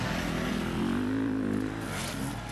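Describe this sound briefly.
Motocross bike engines revving hard, their pitch rising and falling as the bikes take a jump.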